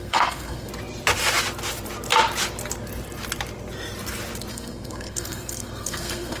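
A hand rubbing yellow mustard into raw pork ribs in a disposable aluminium foil pan: soft wet squishing, with two sharp knocks, about half a second and two seconds in.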